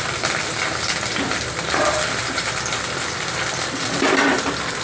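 Okra frying in hot oil in a nonstick pan, a steady sizzle, with one brief louder sound about four seconds in.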